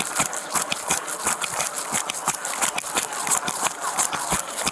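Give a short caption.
Body-worn camera microphone rustling and knocking as its wearer hurries along.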